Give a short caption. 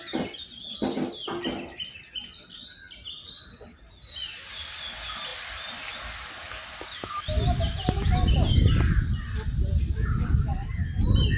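Many small birds chirping and calling in rapid, overlapping notes.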